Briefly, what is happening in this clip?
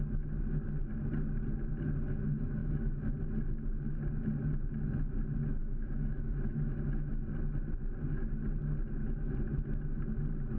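BMX bike rolling on asphalt, heard through a GoPro mounted low on the front fork: a steady, loud rumble and hum of tyre and road noise with housing vibration.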